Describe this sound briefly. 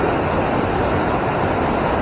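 Loud, steady rush of flowing river water, an even noise without breaks.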